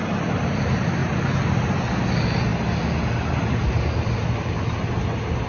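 Steady low rumble of vehicles at a roadside: cars idling and road traffic, with no distinct events.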